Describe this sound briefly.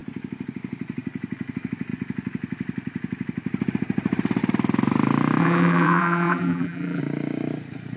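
2011 Honda CBR250R's single-cylinder engine through a Yoshimura slip-on exhaust, accelerating and revving as the motorcycle rides past.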